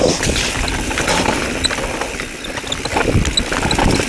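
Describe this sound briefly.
Mountain bike descending a rough dirt forest trail: tyres rumbling over the ground and the bike rattling with many short knocks, with wind buffeting the microphone. The noise surges louder several times.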